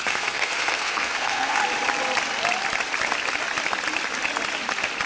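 Audience applauding: dense, steady clapping that rises in at the end of a recitation. A faint voice is briefly heard among it about one and a half seconds in.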